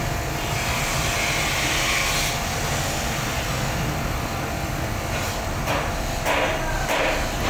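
Metal parts of a diesel injection pump plunger element being handled and fitted together: four short metallic clicks and scrapes in the second half, over a steady background rumble.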